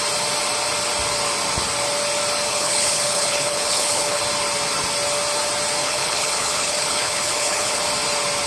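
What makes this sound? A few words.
carpet cleaner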